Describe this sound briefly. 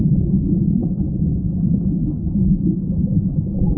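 Muffled underwater rumble of moving water picked up by a submerged camera, with a steady low hum.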